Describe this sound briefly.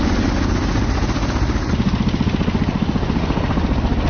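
Ka-52 Alligator attack helicopters running, their coaxial rotors and turbine engines making steady rotor and engine noise. The sound shifts abruptly several times as the footage cuts between clips.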